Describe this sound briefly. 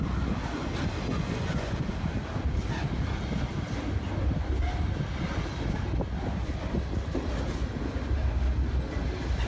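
Double-stack intermodal freight train's loaded well cars rolling past: a steady heavy rumble of steel wheels on rail, with frequent short clicks and clacks from the wheels.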